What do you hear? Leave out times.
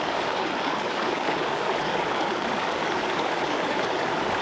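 Shallow spring-fed stream running over rocks: a steady, continuous rush of flowing water.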